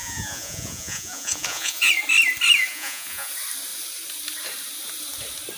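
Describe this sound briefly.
Chickens calling in the background.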